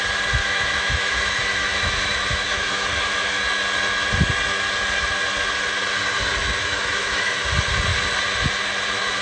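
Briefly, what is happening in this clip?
Radio-controlled scale Hughes 500E helicopter hovering, with a steady high whine from its motor and rotors and irregular low thumps of wind on the microphone.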